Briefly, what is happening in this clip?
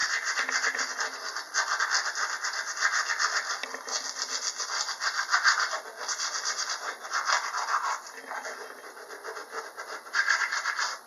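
Manual toothbrush scrubbing teeth.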